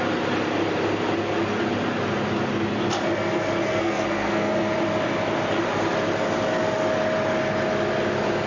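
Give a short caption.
ŻEFAM DDRBA 44 wood chipper-shredder starting up on its electric motor.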